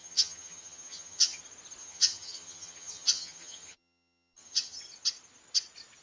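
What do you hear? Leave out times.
Female chestnut-capped blackbird calling insistently.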